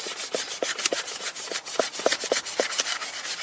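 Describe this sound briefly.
Ganzo Firebird F708 folding knife sawing back and forth through a knot in a single climbing rope: a steady run of rasping strokes with many short crackles as the blade works through the fibres.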